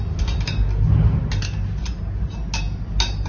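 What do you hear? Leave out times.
Irregular small metallic clicks and ticks of a screwdriver and pliers tightening a screw at a joint of a gold-plated iron frame, with a few dull thumps as the frame is handled.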